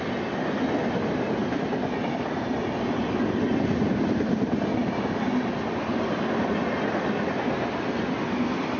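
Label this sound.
train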